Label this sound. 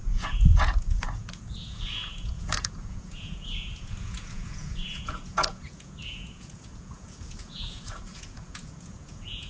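bird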